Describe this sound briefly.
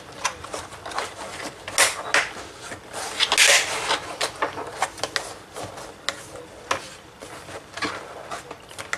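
Plastic keyboard top cover of an Acer Aspire E15 laptop being fitted and pressed down onto the base: irregular sharp clicks and snaps as its edges seat.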